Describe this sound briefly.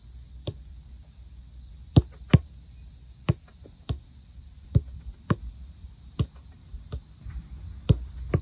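Football passed back and forth over a long distance and trapped.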